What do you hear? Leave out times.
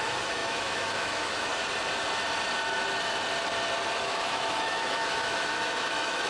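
Robot vacuum cleaner running across a tile floor: the steady whirr of its suction fan and brushes, with a few faint, steady, high whining tones.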